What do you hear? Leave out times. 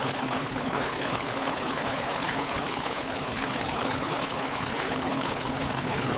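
F450 quadcopter's electric motors and propellers humming steadily while it climbs, heard from its onboard camera.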